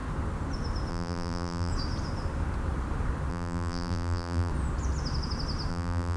wülfrath, schlupkothen - wuelfrath, schlupkothen
aufnahme auf dem weg um das naturschutzgebiet - hundeauslaufstrecke
project: : resonanzen - neanderland - social ambiences/ listen to the people - in & outdoor nearfield recordings